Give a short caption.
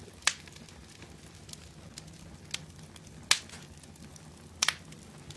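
Wood fire of split logs burning, crackling with irregular sharp pops.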